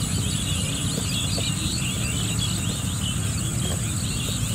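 Insects trilling steadily at a high pitch, with many small birds chirping over them and a low steady rumble underneath.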